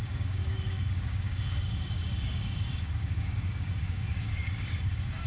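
Auto-rickshaw engine idling, a steady low pulsing rumble heard from inside the open passenger cab.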